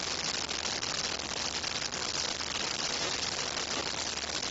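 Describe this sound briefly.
Wind rushing over the microphone of a moving motorcycle, with steady engine and road noise underneath.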